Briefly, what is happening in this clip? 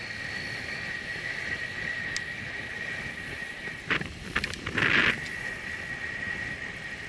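Bicycle ride on a paved trail at about 20 km/h: steady tyre and wind noise with a constant high whine.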